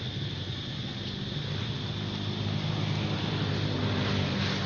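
A motor engine running steadily with a low hum that swells a little in the middle, over a steady high-pitched hiss.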